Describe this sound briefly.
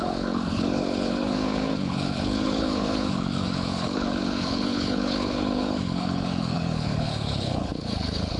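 2010 Yamaha WR250R dual-sport motorcycle's single-cylinder four-stroke engine, under way, its revs rising and falling over and over as the throttle is worked.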